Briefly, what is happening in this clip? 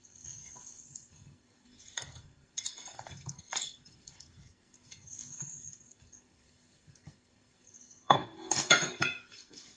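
Raw potato slices being laid by hand into a glass baking dish.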